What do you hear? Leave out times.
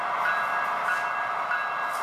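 HO-scale model diesel locomotive running along the layout track toward the camera, pulling cars: a steady running sound with faint scattered clicks.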